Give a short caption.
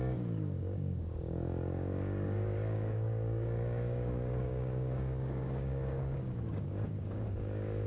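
Honda CBR150R's single-cylinder engine through an aftermarket Akrapovič exhaust, accelerating through the gears.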